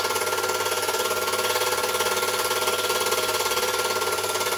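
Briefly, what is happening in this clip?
Super 8 film projector running: a steady mechanical whir with a constant tone and a low hum over a light hiss.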